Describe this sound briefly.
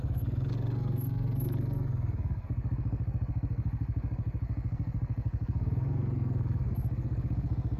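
CFMOTO CForce 450L ATV's single-cylinder engine running steadily at low revs while plowing snow with its front blade.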